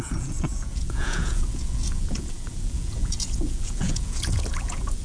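Water sloshing against the side of a small boat, a steady low rumble with a scattering of light knocks and clicks.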